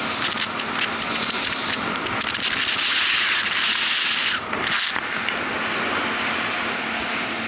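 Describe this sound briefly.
Motorboat engine running quietly at low speed.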